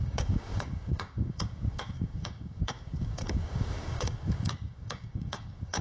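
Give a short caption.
Hatchet chopping into a cedar plank held upright on a chopping stump.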